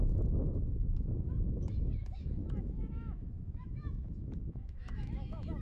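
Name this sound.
wind, crowd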